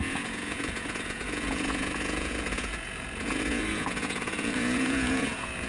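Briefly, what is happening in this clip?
An off-road vehicle's engine being ridden hard, revving up and dropping back over and over, with frequent rattles and knocks from the rough ground.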